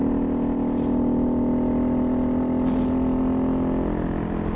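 Honda Grom's 125 cc single-cylinder engine running at a steady cruising speed, with wind noise on the helmet microphone; the engine note eases off about four seconds in.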